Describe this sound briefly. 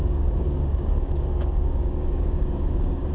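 Car engine and road noise heard from inside the cabin while driving on a wet road: a steady low rumble.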